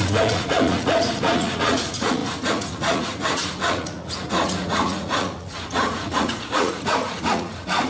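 Hand saw cutting through a wooden board in quick back-and-forth strokes, a steady rasp of about three strokes a second.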